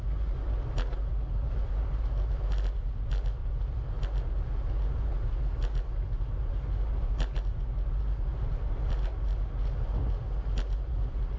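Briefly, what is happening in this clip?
Wind rushing over the microphone of a camera on a moving bicycle.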